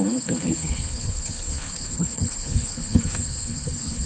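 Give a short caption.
Steady, high-pitched insect chorus droning at two pitches without a break, over low rumbling and scattered knocks from handling close to the microphone.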